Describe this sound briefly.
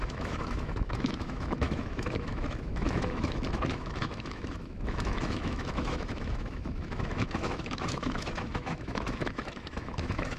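Canyon Torque enduro mountain bike ridden along a stony singletrack: a steady crunch and rattle of tyres over gravel and rock, with many small knocks from the bike.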